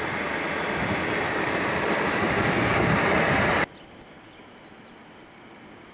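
KiHa 40 diesel railcar moving off close by, engine and wheels on the rails making a loud running noise that grows louder until it cuts off abruptly about three and a half seconds in. Faint outdoor background noise follows.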